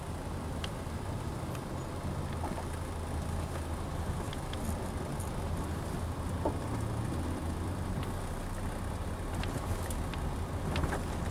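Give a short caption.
Inside a car driving slowly over a rough, broken road: a steady low rumble of engine and tyres.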